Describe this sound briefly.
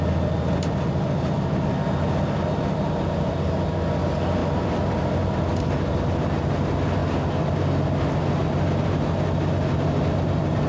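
Iveco Crossway bus's diesel engine idling steadily while the bus stands still, with a thin steady whine above the low engine note.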